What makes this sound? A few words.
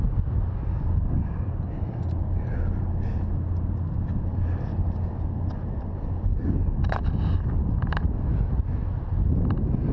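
wind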